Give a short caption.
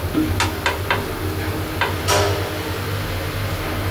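1960 Schindler traction elevator running, a steady low hum with a few sharp clicks as the car travels.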